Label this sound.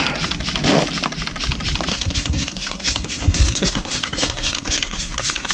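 spray bottle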